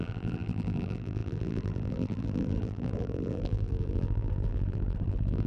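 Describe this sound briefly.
Dirt bike engine running under way, its revs rising and falling with the throttle over the trail, with knocks and rattles from the bike over rough ground.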